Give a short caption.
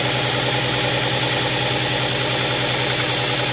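Audi A3's 3.2-litre V6 engine idling up close, with a steady hiss along with it. The owner traces its rough, uneven idle to a broken PCV valve diaphragm letting air be sucked in through a hole in the back of the valve cover.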